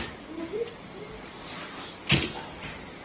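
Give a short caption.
Kitchen handling noises.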